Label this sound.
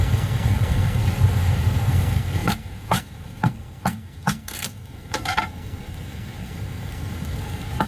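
machete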